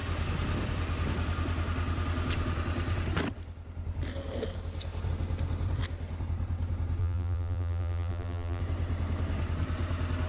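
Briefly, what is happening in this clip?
Motorcycle engine running steadily during a ride.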